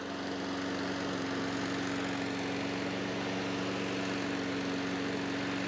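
Honda 160cc overhead-cam single-cylinder mower engine running steadily at a constant speed, on its first run after a full carburettor clean and service.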